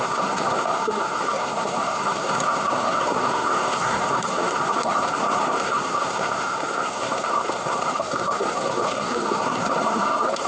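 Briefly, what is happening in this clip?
Underwater sound of scuba divers breathing through regulators.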